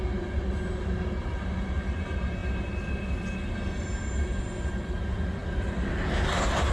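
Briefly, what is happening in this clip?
Empty covered hopper cars of a freight train rolling slowly past, a steady low rumble of wheels on rail.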